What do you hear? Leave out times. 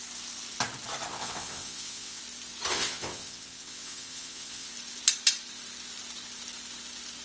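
Vegetables sizzling in a hot oiled pan as they are tossed and stirred, with a few sharp clicks of utensil against pan.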